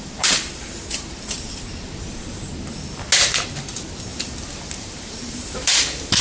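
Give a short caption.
Katana blade cutting through dry bamboo stalks.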